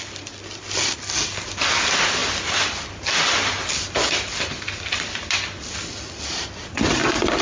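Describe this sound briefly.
Packaged plastic stencils rustling and crinkling as they are lifted out of a cardboard box and flipped through.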